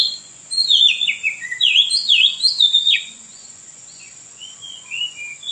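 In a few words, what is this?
magpie-robin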